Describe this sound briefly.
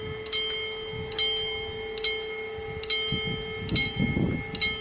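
Level-crossing warning bells ringing in a steady, even series of strikes as the crossing activates.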